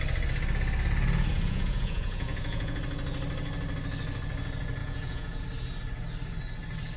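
Auto-rickshaw engine running at a rough, low idle. It swells around a second in, then settles to a steady rumble.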